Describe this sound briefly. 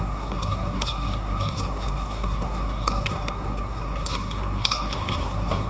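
Close-miked chewing of roast pork belly and roast beef, with scattered short crunches and wet clicks, a few louder than the rest, over a steady low hum.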